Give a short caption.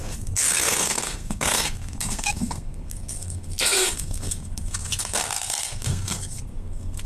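Cardboard box wrapped in plastic stretch film being handled and turned over, the film crinkling and the cardboard rustling in irregular bursts.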